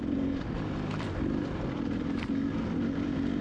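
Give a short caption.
Dirt bike engine heard from on board, its revs rising and falling again and again as the rider works the throttle and changes gear over rough, rocky trail, with a constant noise of wind and terrain.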